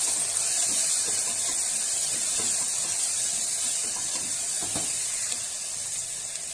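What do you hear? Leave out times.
Pieces of mutton sizzling in hot oil with fried onions in a pressure cooker pot, stirred with a wooden spoon.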